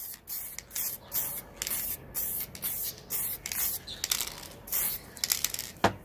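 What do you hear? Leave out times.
Aerosol spray paint cans hissing in many short, quick bursts, with a few longer sprays.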